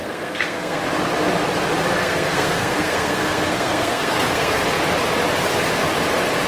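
Steady fan hiss of a wall-mounted split air conditioner running inside a closed tram car, with a faint click about half a second in.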